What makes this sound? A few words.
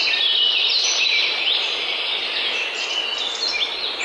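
songbird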